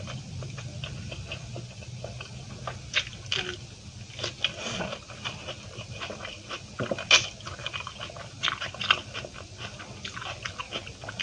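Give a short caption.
A person chewing and biting a mouthful of rice and potato curry eaten by hand, with frequent irregular sharp clicks and mouth sounds.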